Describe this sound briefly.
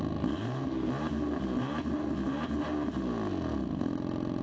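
2018 BMW M4's S55 twin-turbo straight-six, fitted with an Active Autowerke single high-flow midpipe and the stock exhaust, revved repeatedly at a standstill, its pitch rising and falling with each blip.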